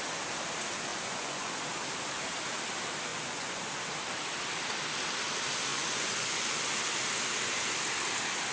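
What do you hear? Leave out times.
Water spilling over small stone weirs between garden pools: a steady rushing splash that swells and eases a little. There is one short click late on.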